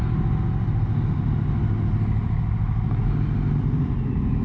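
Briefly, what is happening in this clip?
Motorcycle engine running at low road speed, its pitch rising and falling gently several times as the bike pulls away and eases off in slow traffic.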